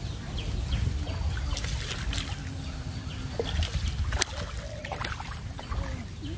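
A hooked fish splashing and thrashing at the surface of the water as it is reeled in to the bank, in irregular sharp splashes over a steady low rumble.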